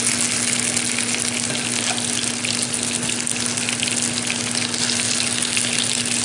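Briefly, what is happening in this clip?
Tuna fishcakes shallow-frying in hot oil in a frying pan: a steady sizzle full of fine crackles and spatters, with a low steady hum underneath.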